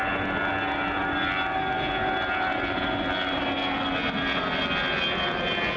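Airbus A320-212 jetliner's twin CFM56 turbofan engines at takeoff power during its climb-out, passing nearly overhead: a steady roar laced with several whining tones that slide slowly down in pitch.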